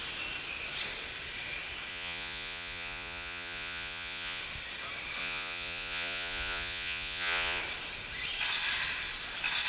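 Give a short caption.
Indoor RC dirt-track ambience: electric 17.5-turn short course trucks running practice laps.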